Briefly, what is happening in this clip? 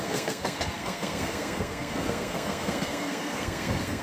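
Andaman Express passenger train running along the track: a steady loud rumble and rush of the coaches, with wheels clicking over rail joints now and then.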